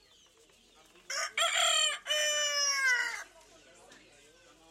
Schirmeck, France - OiseauxSauvages
enregistré lors d'une foire avicole avec mon telephone portable, déambulation à travers la foire abritée par une grande tente militaire